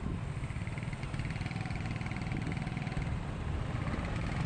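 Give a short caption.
Motorcycle engines running in street traffic close by.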